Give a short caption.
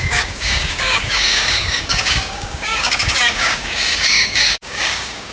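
A flock of babblers giving dense, overlapping harsh chattering calls.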